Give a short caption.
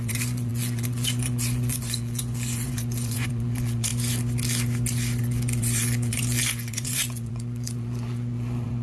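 A flame sensor cleaner's abrasive tube scraping back and forth along the metal rod of a gas furnace flame sensor, cleaning the rod.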